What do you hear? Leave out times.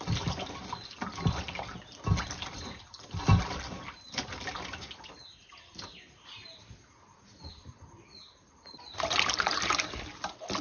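Water splashing and dripping as hands swish and lift small shrimp in a metal basin of water.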